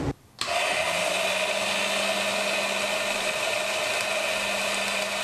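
A drill press motor runs for under a second and stops abruptly. About half a second in, a Harbor Freight saw mounted upside down as a table saw starts running with a steady motor hum.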